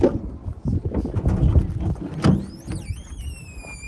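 Pickup truck's rear hatch and tailgate being opened: two knocks of the latches and metal, then a high squeak that dips and rises again for just over a second as the tailgate swings down.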